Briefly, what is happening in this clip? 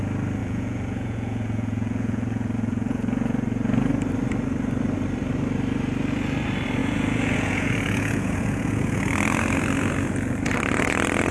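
Dirt bike engine running steadily as the bike is ridden along a dirt track.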